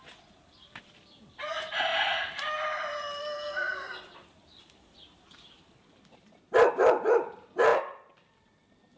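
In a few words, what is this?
chicken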